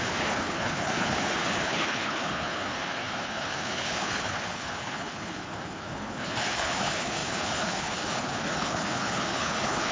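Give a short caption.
Ocean surf breaking and washing on a beach, a steady rushing that swells and ebbs.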